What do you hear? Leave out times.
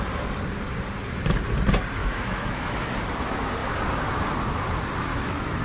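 Steady rushing wind noise on a moving camera's microphone, with the low hum of distant road traffic and a few sharp clicks or rattles.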